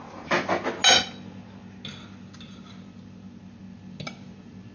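A fork and knife clinking against crockery as pieces of roast meat are served onto a plate: a quick run of clinks about half a second in, the loudest about a second in, then a few softer clicks.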